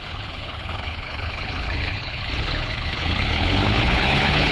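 Tractor diesel engines running under load while pulling a loaded sugarcane trolley, rough and low at first, then revving up about three seconds in and holding at a higher, louder steady pitch.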